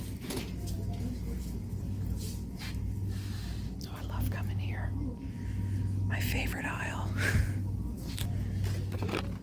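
Shop ambience: a steady low hum under soft, indistinct speech that is clearest a little past the middle, with occasional light clicks and rustles of handled merchandise.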